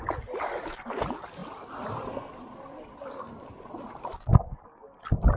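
Water sloshing and splashing, uneven and close, with two heavy thumps in the second half.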